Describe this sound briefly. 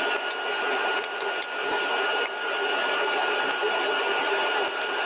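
Lab compressor rig, a rotor-and-stator stage, running steadily at 75% of design speed (5400 rpm). It makes a steady rush of air with a high whine held at one pitch.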